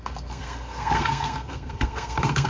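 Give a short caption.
Rustling and rubbing of plastic deco mesh being rolled by hand against a cutting mat.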